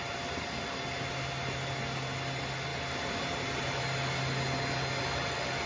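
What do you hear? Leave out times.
Aircraft cabin noise.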